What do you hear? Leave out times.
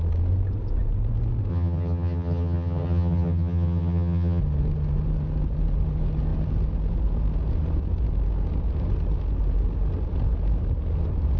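Car driving on a wet road in heavy rain, heard from inside the cabin: steady engine drone and tyre noise from the soaked road, with a low hum that comes and goes.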